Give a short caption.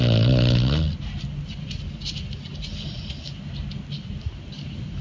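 Senior beagle snoring in its sleep.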